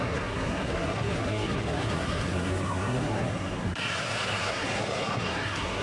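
Street traffic noise, with a steady low engine hum from nearby vehicles; the sound changes abruptly about four seconds in.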